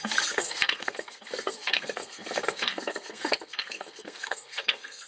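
Old Chaise Vega stationary engine being turned over by hand during an ignition check for a spark at the plug, its mechanism giving a dense, irregular rasping and clicking.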